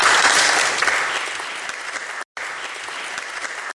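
Audience applause starting up, heard only briefly before it fades away within about a second, leaving near silence.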